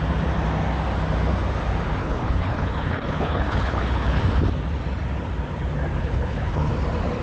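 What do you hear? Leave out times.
Road traffic: cars passing below, their engines rumbling and tyres hissing in a steady wash of noise.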